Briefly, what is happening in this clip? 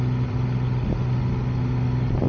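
Kubota KX016-4 mini excavator's three-cylinder diesel running at a steady speed while the boom, arm and bucket are worked hydraulically.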